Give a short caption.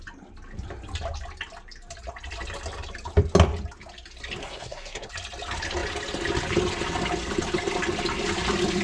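A few sharp knocks.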